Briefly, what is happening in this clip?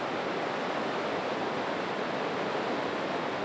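The Spokane River rushing through whitewater below Spokane Falls and a dam spillway in high flow: a steady, unbroken rush of falling and churning water.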